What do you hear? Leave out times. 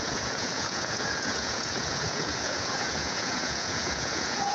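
Heavy rain pouring onto a flooded street: a steady, even hiss of rain falling on standing water.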